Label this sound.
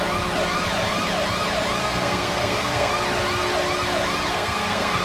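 siren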